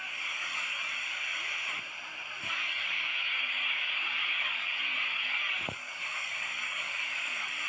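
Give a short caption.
FM radio static from a Tecsun PL-310ET portable receiver tuned to 91.5 MHz: a steady hiss with a weak broadcast voice buried under it, the sign of a distant station received only by tropospheric ducting.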